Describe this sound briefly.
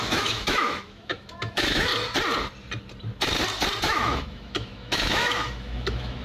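A dog barking repeatedly.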